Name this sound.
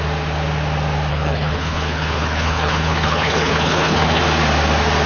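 skid-steer loader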